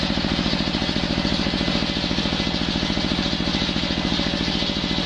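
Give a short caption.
Engine-driven circular saw bench running steadily, its large blade sawing coconut wood into rafter stock.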